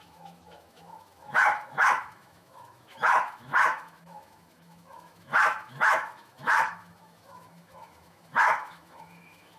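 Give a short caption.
Dog barking repeatedly.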